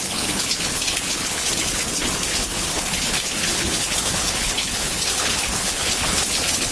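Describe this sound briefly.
Heavy rain falling steadily, with two long rolls of thunder.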